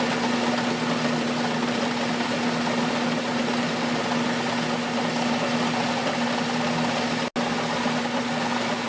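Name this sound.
lathe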